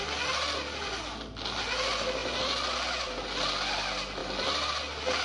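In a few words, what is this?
power drill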